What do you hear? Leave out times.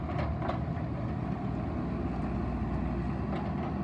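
Bobcat 337 mini excavator's diesel engine running steadily as the machine turns on its tracks, with several sharp metallic clanks.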